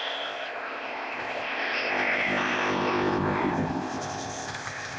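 A gravity kart with no engine rolling past downhill, its tyres rushing on the asphalt. The noise swells to its loudest a little past halfway and eases off toward the end.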